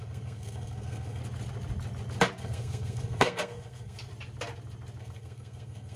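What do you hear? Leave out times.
Whirlpool front-loading washing machine tumbling a drum load of stones.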